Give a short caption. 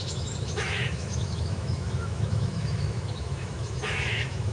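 Grey squirrel giving its alarm call.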